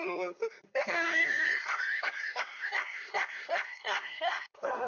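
A person laughing hard in quick repeated bursts of about three or four a second, after a drawn-out voice at the start.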